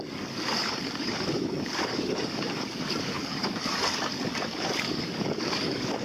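Wind buffeting the microphone over the steady rush and slap of water along a small sailboat's hull as it sails through light chop.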